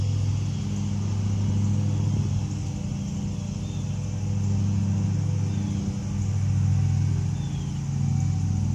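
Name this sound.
engine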